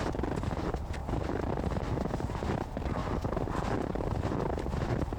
cold and windy afternoon (-10 degrees celsius), snow walk, steps in the snow, short description of the situation by hensch
Descriptions Of Places And Landscapes: december 4, 2010